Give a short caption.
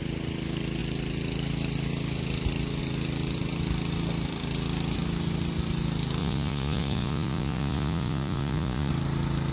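Small gasoline engine of a rear-tine rototiller running steadily under load while tilling garden soil, growing gradually louder.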